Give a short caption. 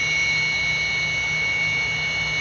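Sukhoi Su-27 Flanker's AL-31F jet engines idling on the ground: a loud, steady turbine whine with several high tones over a low rumble.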